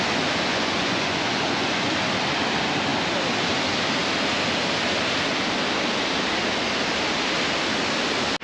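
El Suspiro waterfall rushing steadily, a loud, even roar of falling water. It cuts out for an instant near the end.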